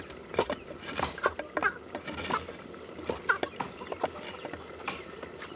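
Wood fire crackling in a clay cooking stove, with sharp, irregular snaps and pops over a steady hiss of burning.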